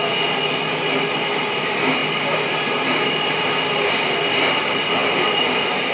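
Tokyo Metro Namboku Line subway train running steadily through its tunnel, heard from inside the car: a dense, even rumble of wheels and running gear with steady tones held throughout.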